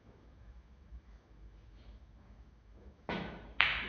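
A snooker shot: after a near-silent pause, the cue strikes the cue ball near the end, then the cue ball hits the red with a sharp click.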